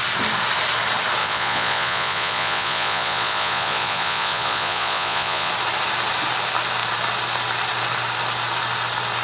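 Freshly chopped red amaranth leaves sizzling in hot mustard oil in an iron kadai: a loud, steady frying hiss with a faint low hum underneath, cutting off abruptly near the end.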